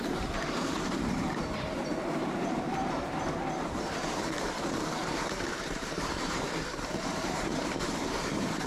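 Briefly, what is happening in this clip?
Mountain bike rolling over a rough gravel track: tyres crunching and the bike rattling, with wind on the microphone.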